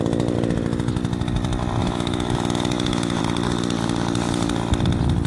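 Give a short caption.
Two-stroke gas chainsaw idling.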